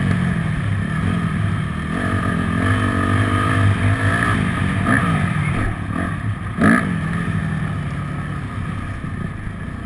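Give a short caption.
Yamaha motocross bike's engine revving hard and falling back again and again as it is ridden around a dirt track, its pitch climbing and dropping with each burst of throttle.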